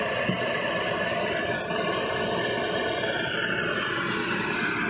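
MAP gas hand torch burning with a steady loud hiss, keeping silver molten in a melting dish; its tone slowly shifts partway through.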